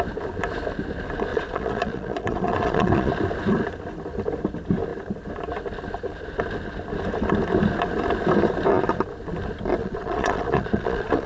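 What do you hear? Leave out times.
Sailing yacht underway: a steady, fluctuating rush of wind and water along the hull, with scattered small knocks and clicks from deck gear.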